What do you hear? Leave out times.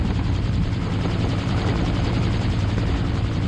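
Magni M16 gyroplane's engine and pusher propeller running steadily, heard from the open cockpit with wind rushing past, during a descending approach to land.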